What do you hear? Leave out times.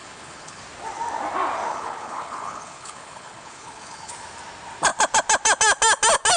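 Black-and-white ruffed lemur giving its loud call.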